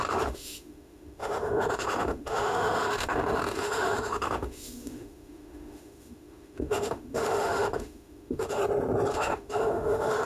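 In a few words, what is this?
marker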